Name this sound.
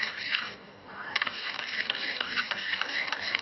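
spatula scraping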